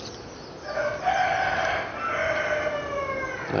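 A rooster crowing once: one long crow of about two and a half seconds, in two parts, with the last note falling in pitch.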